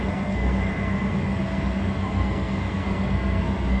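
Steady background hum and rumble with a faint, constant high whine and no distinct events.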